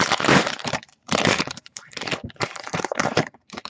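Foil trading-card pack wrapper crinkling as it is torn open and crumpled in the hands, in four bursts of rustling.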